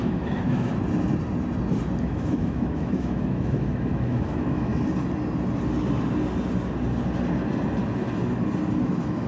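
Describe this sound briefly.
Freight cars of a passing manifest train (covered hoppers, gondolas and tank cars) rolling by close at hand: a loud, steady rumble of steel wheels on rail, with frequent clicks as the wheels cross rail joints.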